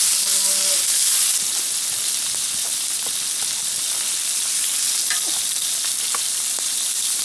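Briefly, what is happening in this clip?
Meat sizzling steadily as it cooks over a fire, with scattered sharp clicks.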